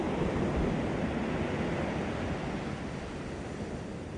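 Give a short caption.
Ocean surf breaking and washing up a pebble beach.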